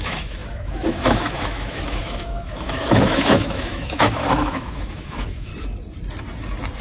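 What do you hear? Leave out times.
Sparse knocks, scrapes and clatters of bricks, stones and rubble being moved by hand.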